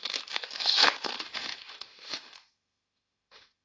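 Wrapper of a football trading-card pack being torn open and crinkled, stopping about two and a half seconds in, followed by a brief rustle of cards near the end.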